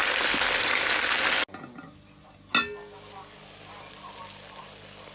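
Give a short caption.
Food sizzling and crackling as it fries in oil in a pot.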